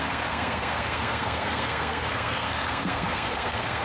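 Small garden waterfall spilling over rocks into a pond, a steady, even splashing.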